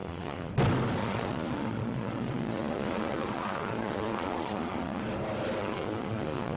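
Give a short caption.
F-22 Raptor's twin Pratt & Whitney F119 turbofan engines roaring overhead during a slow, high-angle display manoeuvre, with a crackling rumble through the roar.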